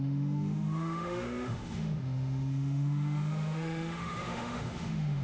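Single-turbo VQ35HR V6 in a Nissan 240SX under hard acceleration: the revs climb, fall at a gearshift about two seconds in, climb again, and fall at another shift near the end. A high whine rises along with the revs.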